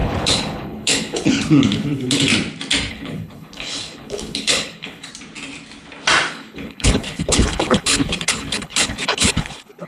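Hoist chains rattling and clinking, with irregular metallic clicks and knocks, as an engine hanging from chains is shifted by hand.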